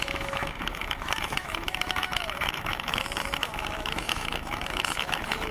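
Unpowered soapbox cart rolling fast downhill on asphalt: a steady loud rumble of hard wheels on the road with constant rattling and knocking from the cart's body. Wind buffets the microphone, and faint wavering calls, likely spectators, rise over it now and then.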